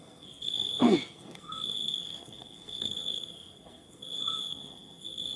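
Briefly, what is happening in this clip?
Crickets chirping.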